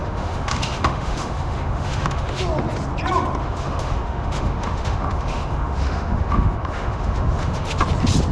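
Small rubber handball smacking sharply and irregularly off the concrete walls and the players' gloved hands during a rally, with shoes scuffing on the court.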